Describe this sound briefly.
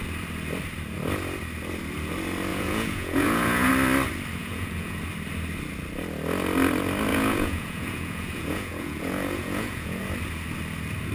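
Off-road dirt bike engine under hard riding, revving up and falling back over and over as the throttle is opened and closed.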